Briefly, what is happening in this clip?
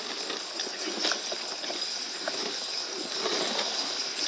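A dog sled running behind its dog team on a snow trail: a steady hiss of the runners on snow, with many short knocks and rattles from the sled and the dogs' feet.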